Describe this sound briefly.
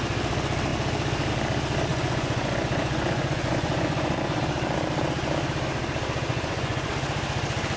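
Piaggio Liberty 125 scooter's single-cylinder four-stroke engine idling steadily.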